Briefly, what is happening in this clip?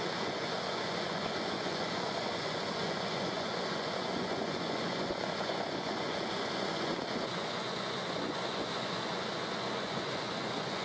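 B-17 Flying Fortress's Wright R-1820 Cyclone radial engines running at idle, a loud, steady, even sound.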